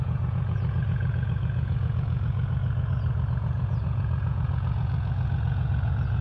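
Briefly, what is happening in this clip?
Distant Class 37 diesel locomotive working under power.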